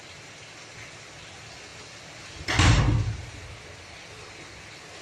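A single sharp knock, a little past halfway, that dies away within about half a second, over faint steady room noise.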